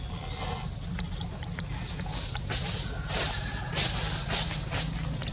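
Infant monkey giving a quick run of short, high-pitched squeaks, about a dozen in three seconds starting a little over two seconds in, over a steady low hum.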